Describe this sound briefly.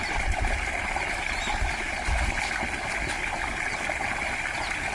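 Water pouring steadily from a pipe outlet into a flooded field, an even splashing hiss.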